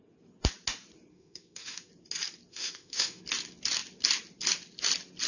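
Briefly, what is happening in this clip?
Knife cutting potatoes on a cutting board.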